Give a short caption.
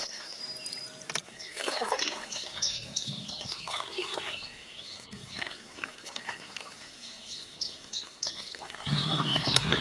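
Small birds chirping and singing over paddle strokes dipping and splashing in calm water.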